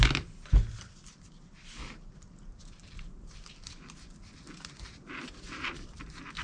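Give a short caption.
Nylon webbing and hook-and-loop fastener being handled: irregular rustling and scraping.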